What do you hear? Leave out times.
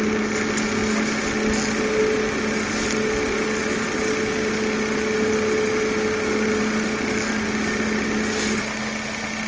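A steady low mechanical hum with a constant hiss.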